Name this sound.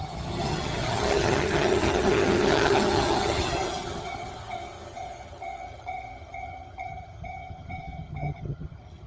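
level crossing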